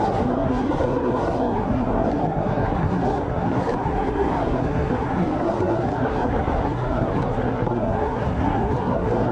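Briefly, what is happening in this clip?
Late Model Stock race car's V8 engine and road noise heard inside the cabin, running steadily at speed with only slight rises and falls in engine pitch.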